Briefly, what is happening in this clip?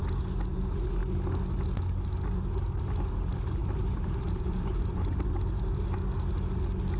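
YuMZ-6 tractor's four-cylinder diesel engine running steadily with a deep, even rumble, working in the field while pulling a hay rake set up as a tedder.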